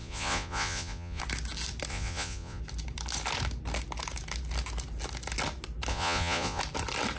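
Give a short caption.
Foil wrapper of a Topps trading-card pack being torn open and crinkled by hand.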